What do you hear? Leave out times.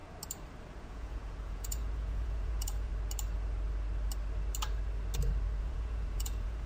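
Computer mouse clicking: about ten single clicks, spaced unevenly, over a faint low hum.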